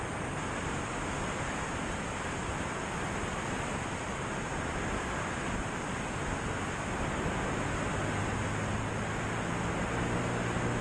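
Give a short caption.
Steady rush of airflow over a wing-mounted camera on a single-engine piston plane in flight.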